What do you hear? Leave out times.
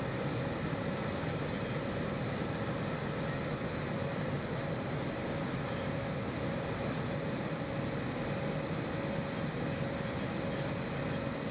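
Airbus A320 jet engines and rushing air heard inside the passenger cabin during the climb after takeoff: a steady drone with a faint steady whine running through it.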